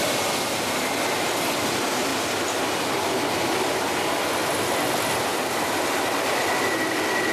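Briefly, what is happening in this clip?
Tokyu 8500 series electric commuter train running past at speed: steady rumble and wheel-on-rail noise with a high thin whine that rises slightly in pitch.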